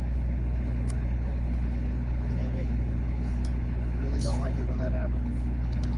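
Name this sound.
arc welding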